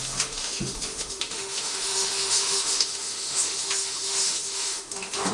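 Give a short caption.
Shower head spraying water onto a silk-screen frame in a bathtub, washing uncured photo emulsion out of the mesh.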